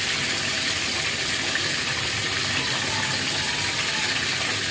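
Hot oil sizzling steadily around split, sun-dried fish frying in a wok: an even, unbroken hiss.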